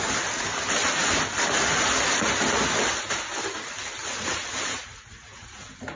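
Plastic air-cushion packaging rustling and crinkling as it is pulled out of a cardboard box, dying down about five seconds in.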